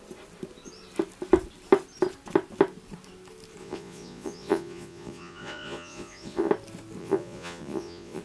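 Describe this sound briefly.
Wire hand whisk clicking and scraping against a glass bowl while beating butter and sugar, in irregular taps that make the bowl ring briefly.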